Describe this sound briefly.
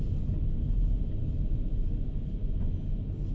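Hydraulic excavator's diesel engine running under the operator's seat, heard from inside the cab as the arm and bucket are worked.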